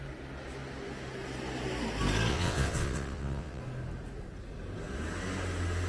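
Street traffic: a motor vehicle passing close by, loudest about two seconds in, over a steady low engine hum.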